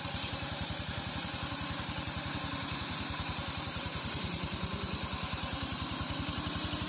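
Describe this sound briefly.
Small engine of a walk-behind brush mower running steadily with an even, rapid firing beat while the mower cuts through undergrowth.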